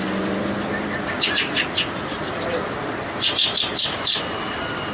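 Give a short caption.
Fieldfare giving its chack call in quick runs of short notes.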